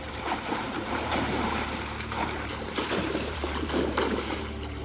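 Swimming pool water splashing and sloshing irregularly, over a steady low hum.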